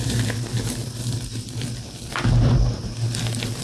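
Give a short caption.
Hands crushing and rubbing crumbly dyed gym chalk, a steady gritty crunching and rustling.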